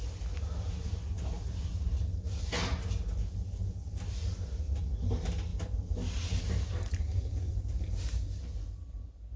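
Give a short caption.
Sema traction elevator car travelling: a steady low rumble from the ride.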